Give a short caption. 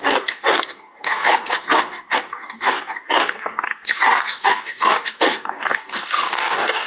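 Refrozen ice coated in matcha powder being bitten and chewed close to a clip-on microphone.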